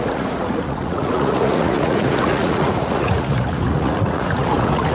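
Wind buffeting the microphone and sea water rushing along the hull of a sailing lugger under way, with a few light knocks.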